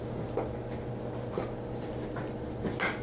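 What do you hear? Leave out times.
Light clicks and taps of 1978 Topps baseball cards being handled and flipped through by hand, a few sharper ticks scattered throughout.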